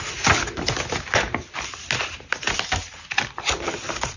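Paper rustling and crinkling as junk journal pages and paper keepsakes are handled and turned, in a string of short, uneven rustles and clicks, with one sharp tap about a second in.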